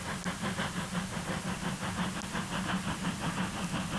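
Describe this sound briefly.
Steam locomotive working hard up a steep 1 in 49 gradient, its rapid, even exhaust beats slowly growing louder as it approaches.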